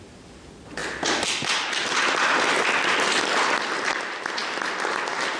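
Audience applauding, starting about a second in after a short hush, with a few sharp single claps standing out near the end.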